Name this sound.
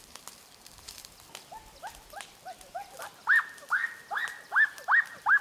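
animal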